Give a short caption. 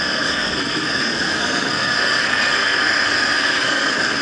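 Steady rush of wind over an action camera's microphone at about 65–70 km/h on a fast ski descent, mixed with the hiss of skis running on packed snow. It grows slightly louder as the speed rises.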